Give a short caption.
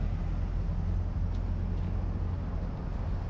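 Wind buffeting the microphone: a steady low rumble with an even hiss above it.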